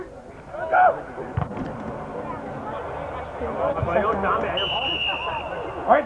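Crowd voices at a Gaelic football match: a shout about a second in, then low chatter from the sideline. Near the end comes a single steady referee's whistle blast, lasting about a second.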